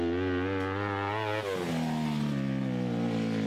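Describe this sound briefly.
Off-road buggy's engine running under load as it is driven across a field, its pitch climbing and falling again and again as it accelerates and eases off.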